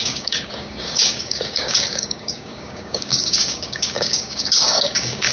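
Close-up wet chewing and lip-smacking of a soft, chewy Airheads taffy candy, in irregular smacks, the loudest about four and a half seconds in.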